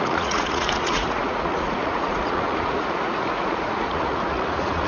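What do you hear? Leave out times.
River current rushing steadily over rocks and around the wading angler, with a few brief sharp sounds here and there.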